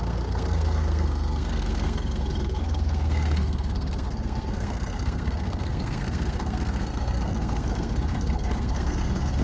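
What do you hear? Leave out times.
A fishing trawler's diesel engine running steadily with a deep drone, the boat towing its bottom trawl net. The engine note shifts a couple of times, with a few sharp knocks.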